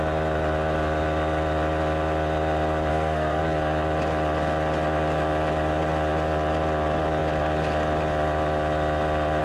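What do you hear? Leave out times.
Yamaha SS Y110's single-cylinder two-stroke engine running steadily while riding.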